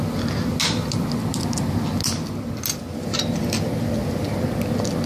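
Plastic Lego pieces being handled, giving a few scattered sharp clicks in the first half, over a steady low hum.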